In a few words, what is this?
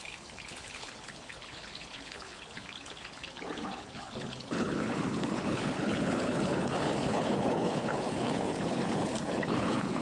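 sizzling meat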